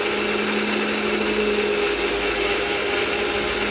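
Electric mixer grinder with a steel jar running steadily, churning collected milk cream toward butter for ghee. It makes an even motor hum throughout.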